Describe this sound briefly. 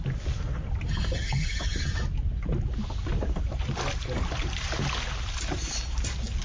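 Wind on the microphone and water around a small fishing boat.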